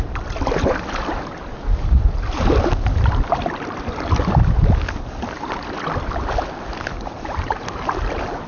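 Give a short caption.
Double-bladed kayak paddle dipping and pulling through calm sea water, swishing and splashing with each stroke, with water lapping against the folding kayak's hull. Gusts of wind rumble on the microphone now and then.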